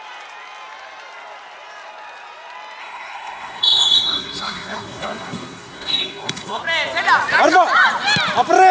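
A referee's whistle is blown once, briefly, about three and a half seconds in. A few sharp thuds of a football being kicked follow, then loud, excited shouting from players and coaches in the second half.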